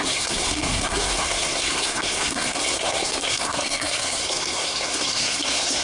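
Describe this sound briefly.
Steady trickling and splashing of water into a garden pond from a pump outlet, with a few soft, low croaks of common frogs now and then.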